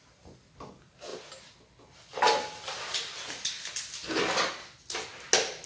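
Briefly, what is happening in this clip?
Hands handling a small portable air compressor and its fittings on a wooden workbench.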